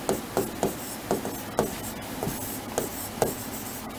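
A pen writing on a board in short, quick strokes, about three a second and unevenly spaced.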